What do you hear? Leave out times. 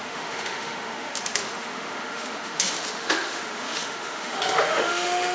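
Crinkling plastic tarp and strap webbing being pulled and cinched, with scattered sharp clicks and knocks.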